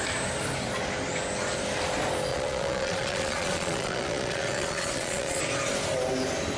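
Electric 1:10 touring cars with 17.5-turn brushless motors racing: a faint high motor whine that rises and falls with the throttle, over a steady hiss.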